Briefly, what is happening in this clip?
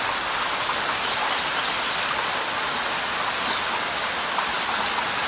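Steady, even rain falling.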